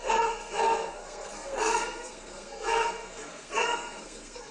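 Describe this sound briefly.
A dog barking repeatedly: about eight short barks with brief, uneven pauses between them.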